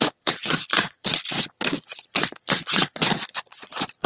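A tarot deck being shuffled by hand: a quick run of short papery card strokes, about three a second.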